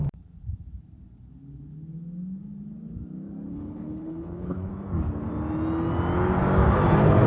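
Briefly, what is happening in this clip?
The supercharged 6.2-litre Hemi V8 of a stock 2016 Dodge Challenger Hellcat at full throttle on a standing half-mile run.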